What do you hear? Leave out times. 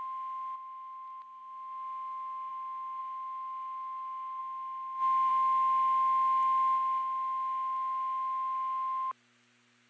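NOAA Weather Radio Emergency Alert System signal.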